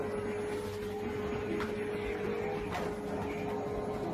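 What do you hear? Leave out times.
Canister vacuum cleaner running with a steady hum, broken by a few sharp knocks.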